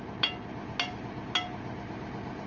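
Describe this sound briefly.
An engine running steadily.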